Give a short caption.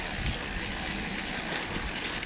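Mountain bike rolling fast down a dirt singletrack: tyres running over dry leaf litter and roots, with the bike rattling and clicking and several sharp knocks from bumps along the way.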